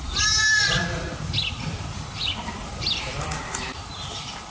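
Romanov sheep bleating: one loud, high bleat about half a second in, then a few faint, short high calls.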